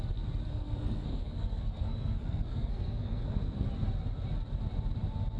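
Harley-Davidson Road Glide Ultra's V-twin engine running as the motorcycle is ridden, picked up by a camera mounted on the bike: a loud, steady low rumble with no letup.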